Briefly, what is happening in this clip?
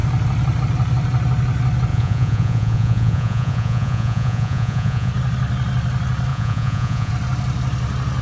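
2012 Ram 2500's 6.7-litre Cummins turbo-diesel inline-six idling steadily through its upgraded exhaust, a constant low rumble.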